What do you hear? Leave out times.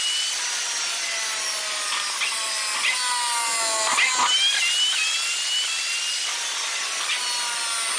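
Lamborghini Aventador's V12 engine running hard on a dyno.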